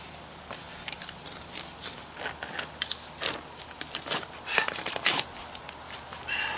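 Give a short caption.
Brick pavers scraping and clicking against each other as they are worked loose and lifted out of the driveway by hand. The clicks and scrapes are short and irregular.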